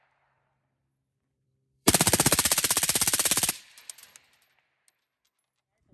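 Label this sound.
rifle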